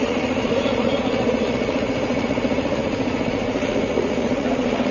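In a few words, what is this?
truck engine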